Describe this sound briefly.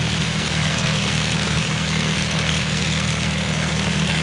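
Avro Lancaster bomber's four Rolls-Royce Merlin V12 piston engines running at low taxi power, a steady multi-engine drone with propeller noise, growing slightly louder as the aircraft comes closer.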